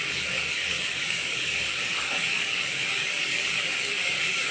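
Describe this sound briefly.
Food frying in a pan on the stove: a steady crackling sizzle.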